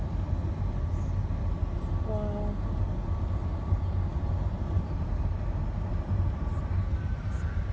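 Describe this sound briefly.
Steady road and wind rumble heard inside a car driving at highway speed.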